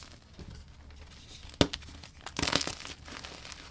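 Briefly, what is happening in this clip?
Chunks of dyed gym chalk being crushed and crumbled by hand: irregular dry crunches and crumbling crackle as the blocks break into powder, with a few louder snaps of bigger pieces breaking.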